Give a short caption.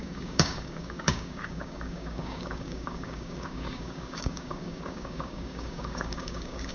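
Water boiling in a pot: a steady bubbling hiss over a low steady hum, with a few sharp knocks or clinks of cookware.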